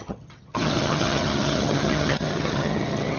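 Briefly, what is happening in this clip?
Short scrapes and taps of a pencil and steel rule working along a strip of wood.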